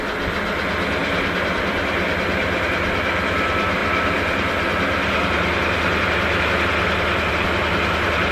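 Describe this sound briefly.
KE65 diesel locomotive engine running steadily at low revs.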